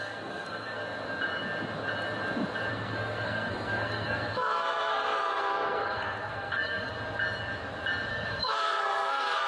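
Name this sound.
train horn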